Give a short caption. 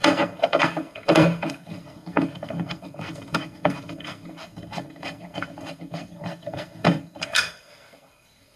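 Hands working on the hard plastic base of a smart trash can: irregular clicks, knocks and scraping as the rubber feet are pried off to reach the screws beneath.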